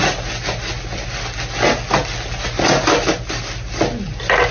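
Bubble wrap crinkling and rustling as it is pulled apart by hand to unwrap a gift, in a handful of short crackles, the loudest about three seconds in and near the end.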